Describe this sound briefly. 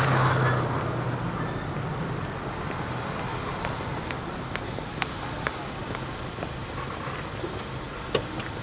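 A car driving away.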